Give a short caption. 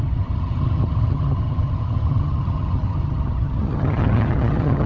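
BMW R1200GS Adventure's boxer-twin engine running on the move, its pitch rising and falling over and over as the throttle is opened and eased.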